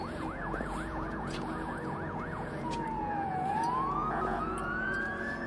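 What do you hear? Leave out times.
Emergency vehicle siren.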